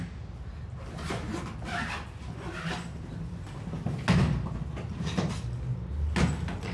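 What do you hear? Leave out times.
A series of separate knocks and bangs of household objects, irregularly spaced.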